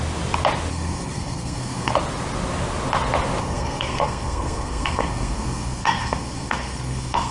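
Metal spoon clinking against the side of a bowl while stirring a chunky diced filling: about a dozen sharp clicks at irregular intervals.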